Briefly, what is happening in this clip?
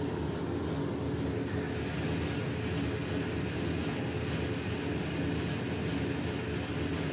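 Triple roll mill running steadily, its rollers turning as they grind thick red paste, giving a continuous mechanical hum that does not change.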